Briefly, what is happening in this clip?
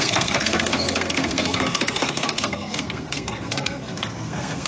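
Two steel spatulas rapidly chopping and scraping ice cream mix on the frozen steel plate of a rolled ice cream counter.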